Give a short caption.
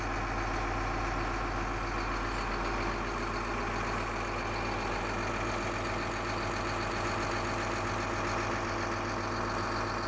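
Case CX330 excavator's Isuzu six-cylinder turbo diesel idling steadily.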